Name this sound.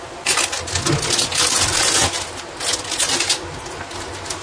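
plastic wrapper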